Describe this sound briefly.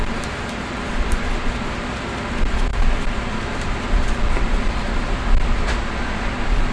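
Steady rumbling background noise.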